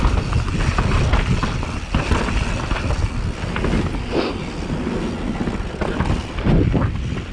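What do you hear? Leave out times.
Mountain bike riding down a dirt forest singletrack, heard from a handlebar-mounted camera: a steady rush of tyres over dirt, with frequent knocks and rattles from the bike as it hits roots and rocks.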